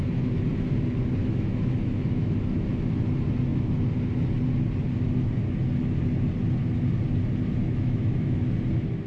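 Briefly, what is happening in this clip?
John Deere S780 combine running steadily under load while harvesting corn, heard inside the cab: an even, loud low drone of engine and machinery.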